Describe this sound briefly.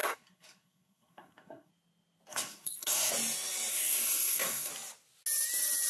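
Workshop tool noise: several short bursts of a power tool working, with clicks and knocks of metal parts being handled between them.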